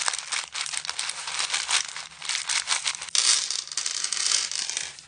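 Plastic bag of plastic pearl beads crinkling as it is handled and shaken, with the beads rattling in many small clicks as they are poured out onto the table; loudest about three seconds in.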